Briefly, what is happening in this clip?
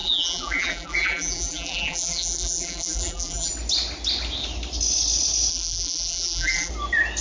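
Several songbirds singing in a leafy thicket: a busy chorus of varied chirps and trills, over a steady low rumble.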